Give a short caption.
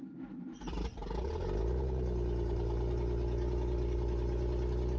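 Dynahoe backhoe engine cranking over on the starter with regular beats that quicken.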